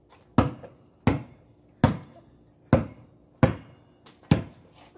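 A basketball dribbled on a paved driveway: about seven bounces, a little under a second apart, each a sharp slap that fades quickly.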